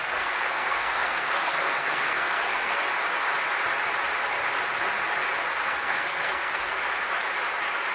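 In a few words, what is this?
audience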